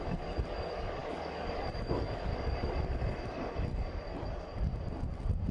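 Renfe locomotive running alongside the platform: a heavy, steady engine rumble with a thin, steady high whine over it.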